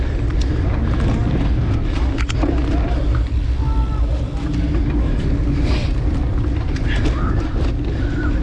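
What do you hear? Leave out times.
Wind buffeting a bike-mounted action camera's microphone, with the cyclocross bike rattling and clicking as it rides hard over bumpy grass.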